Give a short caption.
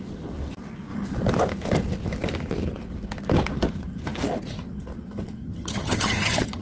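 Cardboard KFC meal box and paper wrappers being opened and handled, crinkling and rustling in irregular bursts. A steady low noise of a shower running elsewhere in the house sits underneath.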